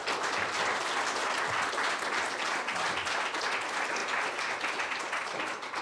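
Audience applause: many people clapping at once, starting abruptly and dying away near the end.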